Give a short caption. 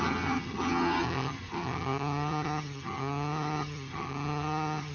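A new 33 cc two-stroke brush cutter engine idling smoothly.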